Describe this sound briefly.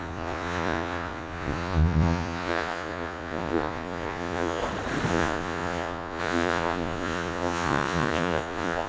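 Sailboat bow cutting through the open sea.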